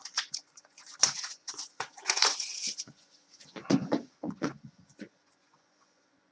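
Plastic shrink-wrap crinkling and tearing as a cardboard trading-card box is unwrapped and handled, with a couple of duller knocks and rubs about four to five seconds in.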